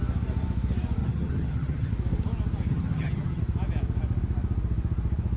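An engine idling steadily with an even, fast low pulse, with voices in the background.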